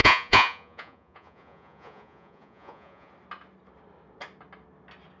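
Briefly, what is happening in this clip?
Hammer strikes on a tool set in a bolt head.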